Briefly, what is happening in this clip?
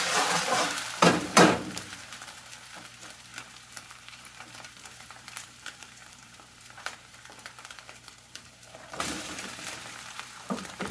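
Egg and rice sizzling in a hot wok as they are stir-fried.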